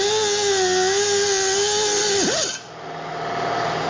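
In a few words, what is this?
cut-off tool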